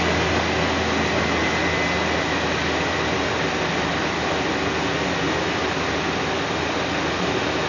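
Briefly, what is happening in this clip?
Haas CNC lathe turning a bicycle front hub: the spindle runs steadily while the tool cuts, a steady whirring noise with a faint high whine.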